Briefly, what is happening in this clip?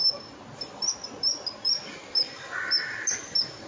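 A run of different animal calls.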